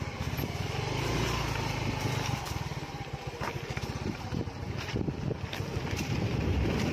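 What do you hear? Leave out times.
Motorcycle engine running while the bike rides over a rough dirt trail.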